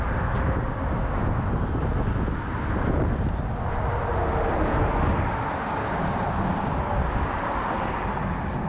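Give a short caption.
Steady road traffic with a heavy low rumble, and a few faint clicks.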